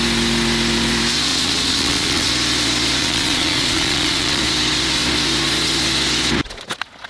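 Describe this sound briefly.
A pressure washer running with its jet spraying.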